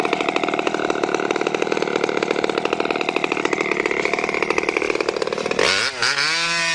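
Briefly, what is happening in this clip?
Maestro mini two-stroke chainsaw running.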